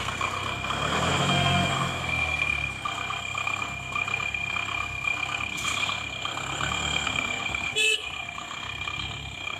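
JCB backhoe loader's diesel engine running just after start-up, louder in the first few seconds, with a steady high-pitched whine over it. A short horn toot sounds about eight seconds in.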